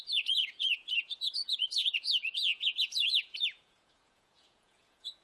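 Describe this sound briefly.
Male house finch singing.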